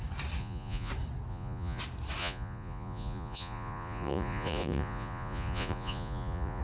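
Bypass pruning shears working on a thin scion stick, giving a few sharp clicks and snips, the sharpest about three and a half seconds in and a small cluster a second later, over a low rumble.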